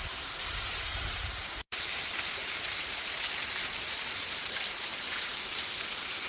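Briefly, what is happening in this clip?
Small curtain waterfall splashing down a rock face into a pool, a steady rushing hiss of falling water.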